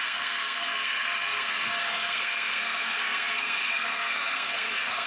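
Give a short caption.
Steady loud hiss of steam, with faint ringing tones in it, from the steam locomotive 60163 Tornado as it moves slowly beside the platform with its coaches.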